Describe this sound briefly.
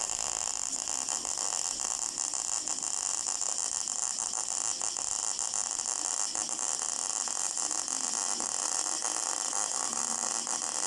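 MIG welding arc running one continuous bead in the flat position: a steady, unbroken hiss with fine crackle.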